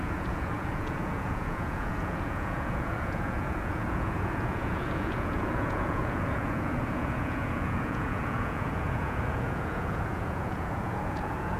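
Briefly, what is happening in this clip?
Boeing 737-800's CFM56-7B turbofan engines running steadily at low thrust, a constant jet rumble with a faint whine.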